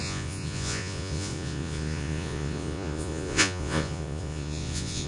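Steady low hum of a shop's background noise, with one sharp click about three and a half seconds in and a fainter one just after.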